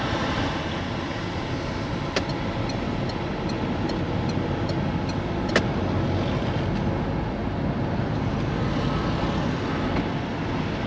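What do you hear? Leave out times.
A car driving through town, with steady road and engine noise.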